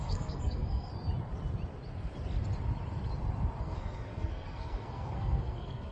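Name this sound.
bird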